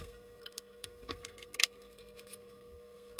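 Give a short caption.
Scattered metal clicks and light clatter of Allen bolts being undone and a metal panel being handled as it comes off the scanner's optical chassis, with a faint steady hum underneath.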